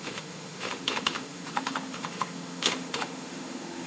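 Computer keyboard keys being typed, about a dozen quick separate keystrokes over roughly three seconds as a password is entered, stopping a little after three seconds in.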